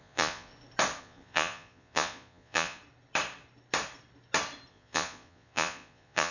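Dead blow hammer tapping the end of a John Deere hydraulic cylinder's rod: thirteen even strikes, a little under two a second, driving the oiled piston with its new seals into the cylinder barrel.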